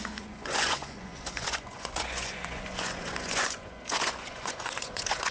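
Footsteps crunching on packed snow and ice, a crisp crunch with each step at an irregular walking pace.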